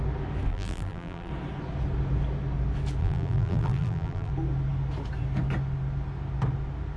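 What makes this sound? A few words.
cordless drill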